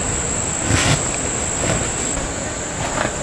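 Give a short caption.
Forest insects calling in one steady, high-pitched tone, with scattered light clicks and knocks.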